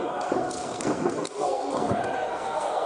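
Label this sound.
wrestling ring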